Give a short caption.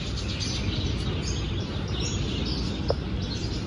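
Outdoor background sound: a steady low rumble.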